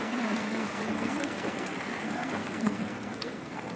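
Audience applauding steadily in an arena, with voices of people in the crowd over the clapping.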